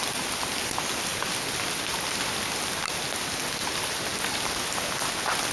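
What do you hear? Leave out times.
Steady hiss of rain falling on forest foliage, with irregular sharp ticks of drops.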